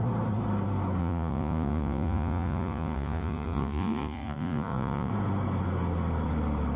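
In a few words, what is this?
car exhaust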